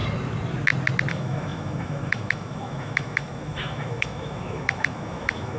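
Keystroke clicks from typing on a smartphone's on-screen keyboard: about a dozen short, sharp clicks in quick irregular groups, starting about half a second in.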